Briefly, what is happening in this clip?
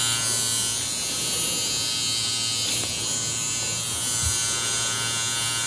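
Pen-style permanent-makeup machine with a fine single-needle cartridge running with a faint, steady electric buzz as it shades pigment into latex practice skin in a pendulum motion.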